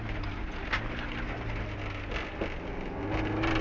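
2000 Subaru Impreza STi rally car's turbocharged flat-four engine running at speed, heard from inside the cabin, under a steady wash of tyre and loose-gravel noise from the road surface.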